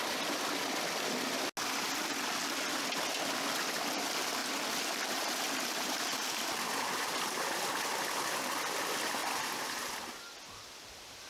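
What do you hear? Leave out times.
Rushing stream water pouring and splashing over rocks, a steady loud rush.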